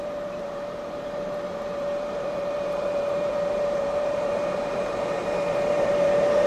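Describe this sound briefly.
A string of ÖBB electric locomotives, a Taurus leading a class 1144, running light and approaching.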